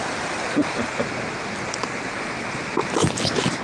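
Handling noise as a phone is moved about and an acoustic guitar is brought into playing position: a single knock just under a second in, then a quick cluster of sharp knocks and bumps about three seconds in, the loudest part.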